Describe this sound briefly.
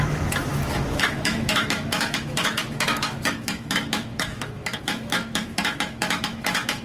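Steel spatulas rapped in a fast, even rhythm on a flat iron griddle (tawa).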